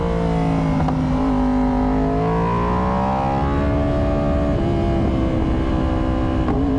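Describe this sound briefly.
Yamaha R1's crossplane inline-four through an aftermarket SC-Project exhaust, heard from the rider's position. The engine note climbs under acceleration and drops off again several times.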